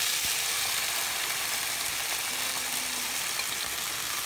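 Seasoned chicken pieces sizzling steadily in hot oil in a frying pan as they are added, a bright, even hiss.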